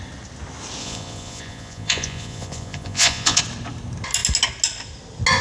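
Scattered sharp metal clicks and clinks as a bolt is fitted into a Toyota Land Cruiser gearbox housing. A quick run of clicks comes past the middle, and louder knocks come near the end.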